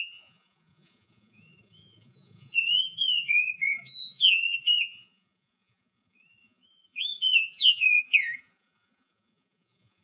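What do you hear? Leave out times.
Oriental magpie-robin (kacer) singing.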